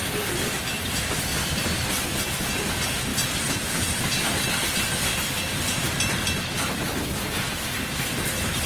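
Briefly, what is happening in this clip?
Loaded coal hopper cars of a long freight train rolling past, a steady rumble with the clatter of steel wheels on the rails.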